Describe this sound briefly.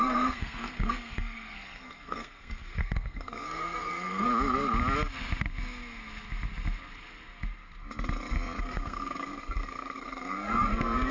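Dirt bike engine under way on a motocross track, its pitch climbing again and again as the rider accelerates and shifts up, dropping between climbs.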